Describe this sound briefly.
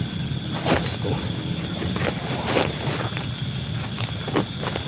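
Scattered footsteps and scuffing on the forest floor as several people shift about together.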